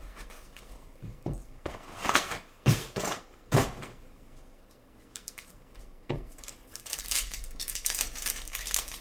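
Hands handling a trading-card hobby box: a few sharp knocks about two to three and a half seconds in, then the crinkling and tearing of a foil card pack wrapper being torn open near the end.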